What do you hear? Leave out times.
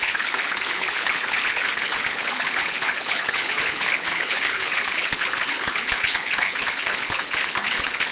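An audience applauding: a dense, steady mass of hand claps from many people.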